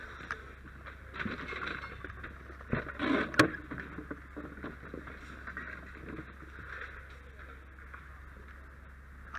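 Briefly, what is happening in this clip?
Water from a fire hose hissing onto charred, steaming shed debris during overhaul, with a few sharp knocks and clatters as burned wood is moved.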